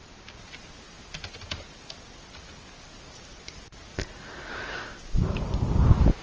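Scattered light clicks from a computer keyboard and mouse: a small cluster about one and a half seconds in and a sharper single click about four seconds in. Near the end comes a louder low rumbling noise lasting about a second.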